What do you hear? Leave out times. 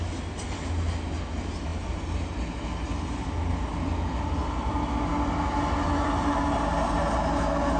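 Double-stack intermodal well cars rolling past with steady wheel-on-rail rumble and a few clicks at rail joints.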